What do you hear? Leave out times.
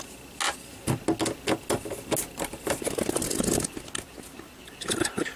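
Security Torx screws being taken out of an Xbox 360 power-supply brick's plastic case with a small screwdriver, and the case handled: scattered clicks, taps and short scrapes of tool, screws and plastic.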